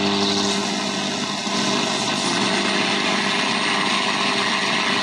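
Tesla Kankan radio hissing with static while it is tuned between AM stations, with a thin steady high whistle over the noise. A low buzzing tone fades out within the first second.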